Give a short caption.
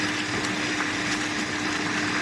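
A thick tomato stew simmering in a pot on an electric hot plate while a wooden spoon stirs it: a steady hiss with a low hum running under it and a few soft knocks of the spoon against the pot.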